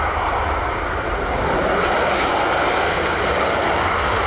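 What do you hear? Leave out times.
An F-15 jet taking off on afterburner, a loud, steady jet noise that holds throughout.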